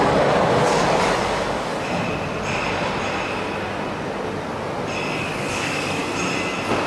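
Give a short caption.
Factory machinery on a harvester assembly line.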